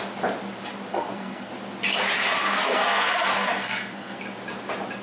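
Beef stock poured from a glass measuring jug into a plastic container: a splashing pour lasting about two seconds near the middle, with a few light clinks before it.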